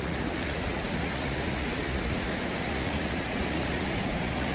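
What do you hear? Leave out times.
Steady rush of the Truckee River flowing over a shallow, rocky riffle.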